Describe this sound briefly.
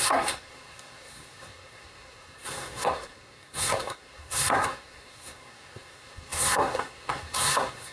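Wide-bladed kitchen knife slicing peeled potatoes thinly on a wooden cutting board, each stroke ending in a sharp knock on the board.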